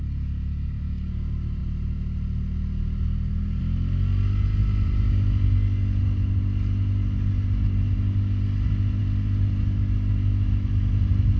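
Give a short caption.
Polaris Sportsman 500 HO ATV's single-cylinder four-stroke engine running under load while pushing snow with a front plow.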